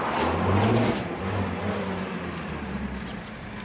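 A motor vehicle's engine running, loudest about a second in and then fading away gradually.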